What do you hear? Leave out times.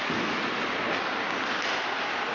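Ice hockey in play: steady scraping noise of skates on the ice, with a few sharp clacks of sticks and puck.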